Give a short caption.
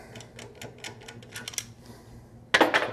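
Light clicks and rattles of brass fittings and hose being handled as a test gauge is disconnected from a pressure vacuum breaker's test cock.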